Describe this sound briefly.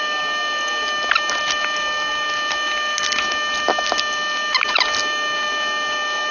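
Scattered light clicks and taps of a glass snow globe and small parts being handled and fitted together.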